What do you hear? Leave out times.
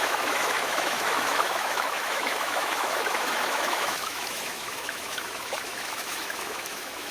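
Shallow rocky river rushing over boulders.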